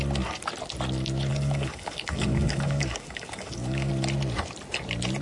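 Gaddi dog growling deeply in a run of about five long growls, each half a second to a second, with short breaths between them. Faint clicks are heard between the growls.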